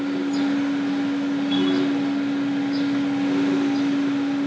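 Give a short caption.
Steady hum over a constant background hiss, with no other event.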